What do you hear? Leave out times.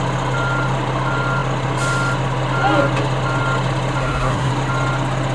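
Aerial ladder fire truck backing up.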